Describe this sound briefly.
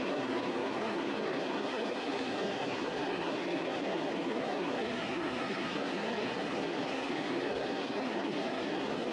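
Trains running through a station at close range, one passing another, their wheels rolling on the rails in a steady loud rumble.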